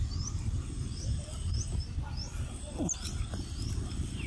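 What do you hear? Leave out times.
Long-tailed macaques feeding outdoors.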